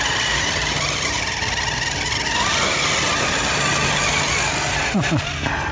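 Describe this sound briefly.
Electric motors and geartrains of scale RC rock crawlers whining as they crawl up a gravelly slope, the pitch rising and falling with the throttle.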